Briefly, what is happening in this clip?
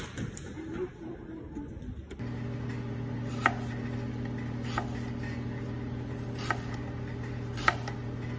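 A door's metal push bar clunks as a glass door is pushed open.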